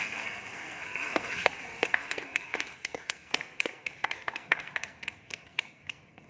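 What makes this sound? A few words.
fire extinguisher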